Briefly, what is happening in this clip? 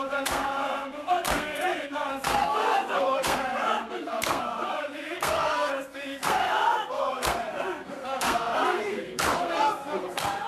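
A group of men chanting a noha together in a loud, sung lament.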